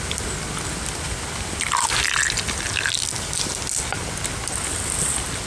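Short, crackly rustling bursts and light clicks while dry seasoning is added to raw chicken drumsticks in an enamel bowl, starting about one and a half seconds in and coming on and off through the middle.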